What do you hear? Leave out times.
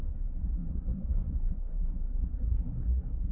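Steady low rumble of a car's engine and tyres on a patched paved street, heard from inside the cabin, with a faint steady whine.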